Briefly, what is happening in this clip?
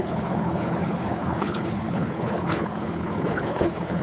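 John Deere 2038R compact tractor's three-cylinder diesel engine running steadily, with a few light knocks.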